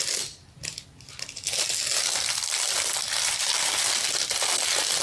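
Small clear plastic bags of diamond-painting beads crinkling as they are handled, starting about two seconds in.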